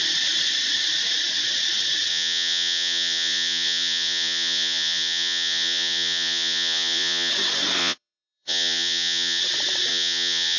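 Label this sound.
insects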